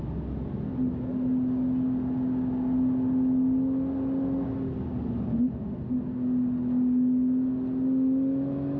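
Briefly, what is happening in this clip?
Porsche 991.2 GTS's twin-turbo flat-six, upgraded with big turbos, pulling hard at high speed: long steady runs that climb slowly in pitch, broken several times by gear changes where the pitch steps down.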